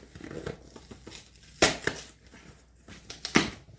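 Cardboard shipping box being opened by hand: the flaps rustle and scrape as they are pulled up. There are two short, sharp cardboard sounds, one about one and a half seconds in and one near the end.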